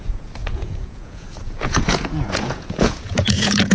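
A dirt bike being kick-started: sharp knocks about a second apart from the kick-starter, then a louder burst near the end as the engine begins to fire.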